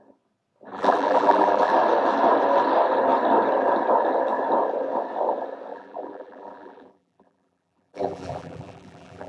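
A hand-spun turntable carrying a paint-poured board whirring on its bearing as it spins freely, starting suddenly and fading out over about six seconds as it slows to a stop. A brief, fainter whir follows near the end.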